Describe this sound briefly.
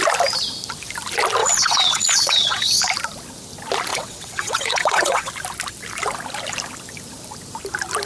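Water trickling and splashing in irregular, uneven spurts, with a songbird calling high over it a few times: clusters of quick descending whistles and a held high trill.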